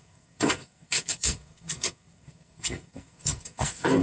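Hands adjusting the nuts on a RepRap Prusa Mendel's threaded-rod frame: a string of irregular small clicks and knocks, the loudest about four seconds in.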